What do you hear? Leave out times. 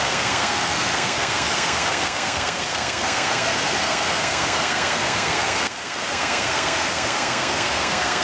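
Waterfall cascading over rock ledges: a steady, loud rush of falling water.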